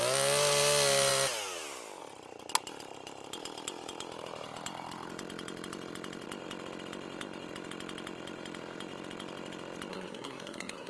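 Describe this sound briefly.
Chainsaw cutting through a log at full throttle.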